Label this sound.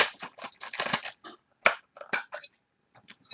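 packaging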